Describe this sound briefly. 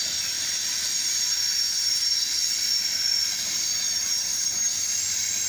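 Loaded CSX open hopper cars of a rock train rolling past: a steady rumble of steel wheels on rail.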